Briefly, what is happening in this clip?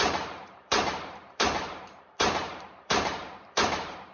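Ported SIG P320 pistol firing at an indoor range, each shot echoing off the walls.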